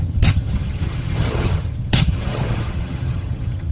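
A perfume atomizer bottle sprayed twice: two short sharp spritzes, about half a second in and about two seconds in, the first the louder.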